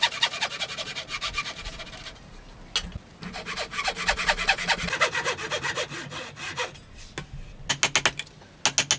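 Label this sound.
hand saw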